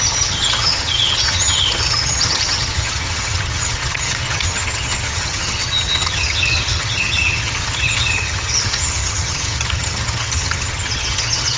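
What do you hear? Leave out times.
Woodland songbirds calling: many short chirps and quick trills, scattered throughout, over a steady low rumble.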